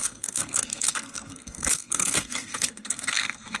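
Clear plastic wrapping being peeled and torn off a plastic surprise-ball capsule by hand: irregular crinkling and crackling, with a louder tearing crackle about two seconds in.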